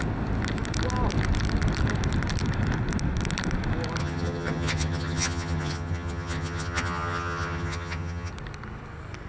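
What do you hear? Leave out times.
Motor scooter pulling away from a stop and riding on a wet road.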